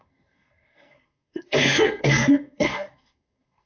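A woman coughs three times in quick succession, about half a second apart, starting a little over one and a half seconds in.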